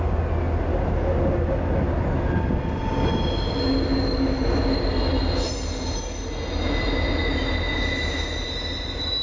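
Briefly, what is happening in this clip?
Norfolk Southern freight train led by a GP38-3 and an SD40-2 diesel locomotive rolling by.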